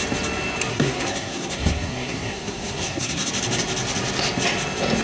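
Graphite pencil scratching faintly on paper as short hatching strokes are shaded in.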